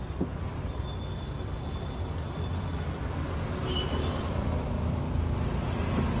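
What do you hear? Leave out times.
Street traffic noise.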